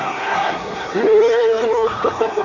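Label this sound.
commentator voice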